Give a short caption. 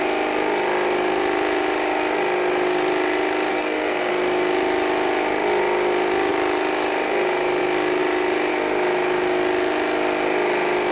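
Experimental pulsed magnetic motor, with coils on its rotor and permanent magnets on an aluminium-cased stator, running at a steady speed: a loud, even mechanical hum made of several steady pitches. The pitch holds level while bulbs are switched onto the coils' collapsing-field output.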